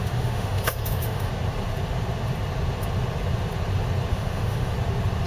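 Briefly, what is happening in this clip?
Car driving slowly on snow-packed and slushy streets, heard from inside the cabin: a steady low rumble of engine and tyres, with a few short knocks and rattles.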